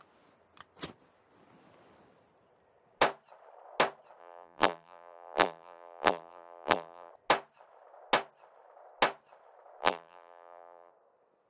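Ruger SR22 .22 LR semi-automatic pistol firing a string of about ten sharp shots, a little under a second apart, after a few light clicks and a single shot at the start.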